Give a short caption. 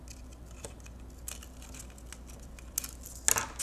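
Scissors snipping pieces of crumpled aluminium foil, with light foil crinkling and small scattered clicks.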